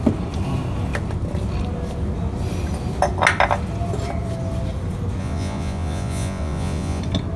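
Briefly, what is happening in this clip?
Sharp metallic clinks of a hand tool working against the underside of a car.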